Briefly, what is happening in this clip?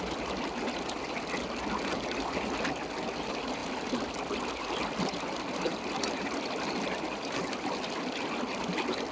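Steady trickling, flowing water with a fine, fizzy texture, unchanging throughout.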